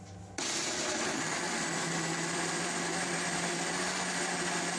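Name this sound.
blender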